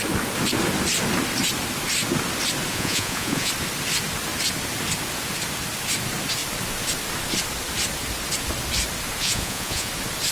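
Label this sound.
footsteps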